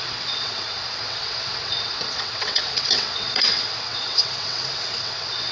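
A wooden pencil handled and set down on a notebook page: a few light clicks and taps, the loudest two in quick succession about three seconds in, over a steady hiss.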